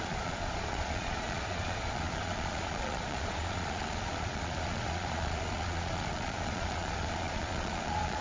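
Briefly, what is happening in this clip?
Many fountain jets splashing steadily into a basin: a constant rush of falling water.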